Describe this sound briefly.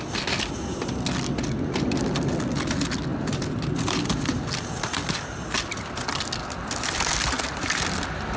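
Mourning doves pecking and shuffling on aluminium foil covering a window ledge: irregular crinkling and sharp taps.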